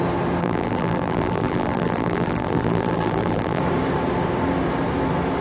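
Steady running noise inside a moving train carriage: a low rumble with a steady hum. A few faint light ticks about two and a half and four and a half seconds in.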